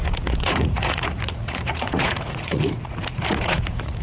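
Plastic packaging bag crinkling and rustling in irregular bursts as it is handled and opened, over a steady low hum.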